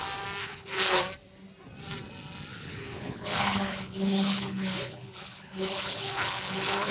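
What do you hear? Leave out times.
Goosky S2 electric RC helicopter flying 3D aerobatics: a buzzing whine from the rotors and brushless motor that repeatedly rises and falls in pitch and loudness as it manoeuvres.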